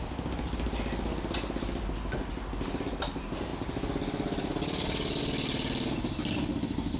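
Motorcycle engine running close by, louder from about five seconds in.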